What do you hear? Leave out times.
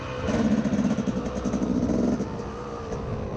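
Yamaha YZ250X two-stroke dirt bike engine being ridden off-road, its pitch rising and falling again and again as the throttle is opened and rolled off, heard from the rider's helmet camera.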